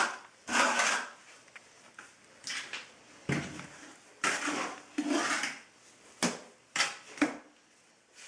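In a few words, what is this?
trowel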